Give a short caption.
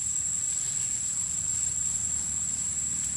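Steady, high-pitched drone of forest insects.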